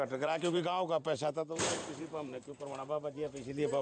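People talking, with a short burst of hiss about two seconds in.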